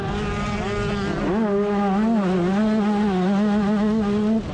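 125cc two-stroke motocross bike engine running at high revs under racing throttle, its pitch dipping and climbing with the throttle, then the throttle shuts off near the end.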